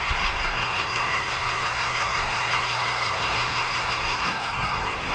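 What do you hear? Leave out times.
Metal lathe running with its spindle turning a brass workpiece in a three-jaw chuck.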